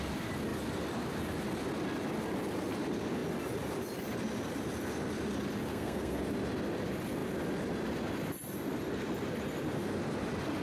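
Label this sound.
freight train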